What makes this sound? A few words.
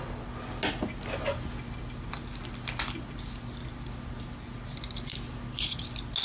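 tool handling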